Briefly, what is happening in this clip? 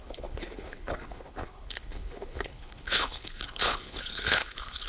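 A person eating crispy fried chicken and fries close to the microphone: irregular crisp crunching bites and chewing.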